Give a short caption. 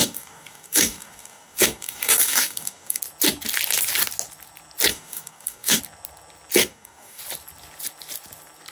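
Hands squeezing and stretching thick glossy slime, making sticky crackles and sharp pops.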